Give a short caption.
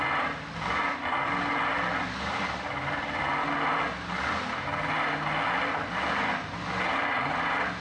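Engine of a 1959 Cadillac Coupe DeVille drag car running unevenly at the starting line.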